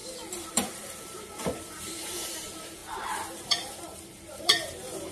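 Plastic-gloved hands pulling apart a whole stewed chicken: soft, crinkly rustling and wet tearing, with a few sharp clicks of tableware against the dishes.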